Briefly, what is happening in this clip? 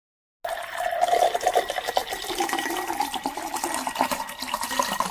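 Sprite soda poured from a can over ice into a glass mug, splashing and fizzing with a dense crackle of bursting bubbles.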